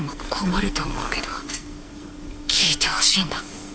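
Soft Japanese dialogue from the subtitled anime episode playing, quiet and partly breathy, over a steady faint hum.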